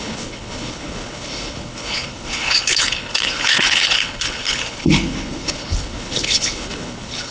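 Gold communion vessels being handled on the altar during the purification: rustling and light metallic clinks while a ciborium is tipped over the chalice. Then a single sharp knock about five seconds in as a vessel is set down on the altar.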